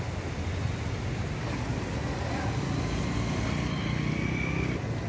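Street traffic noise: motor vehicles running steadily, swelling a little toward the middle.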